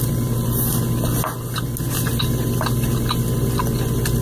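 Biting into and chewing a room-temperature Combat Crunch protein bar, a solid chew, with scattered small mouth clicks and one sharper click about one and a half seconds in. A steady low hum lies underneath.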